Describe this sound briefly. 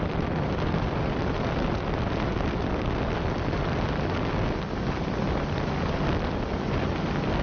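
Loud, steady wind rush on the microphone of a drone-borne camera, with the faint low hum of the drone's motors under it.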